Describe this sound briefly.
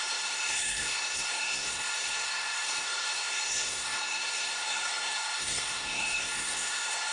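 Table-mounted router running steadily with a high whine.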